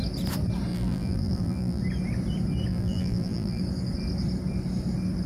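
Background insects trilling steadily, a high, rapidly pulsing buzz, over a steady low hum.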